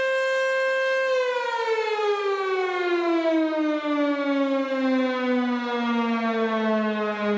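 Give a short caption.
HOR Super Sirex dual-horn electromechanical warning siren finishing its wind-up.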